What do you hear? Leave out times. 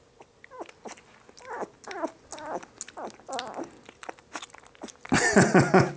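Two-week-old Malinois puppy licking and smacking at an oral dewormer syringe: soft, wet clicks and smacks.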